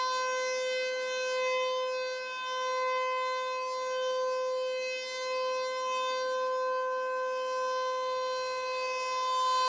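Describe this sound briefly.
American Signal T-128 rotating electromechanical siren sounding a steady tone at full speed during a scheduled warning-system test, its loudness rising and falling as the horn turns.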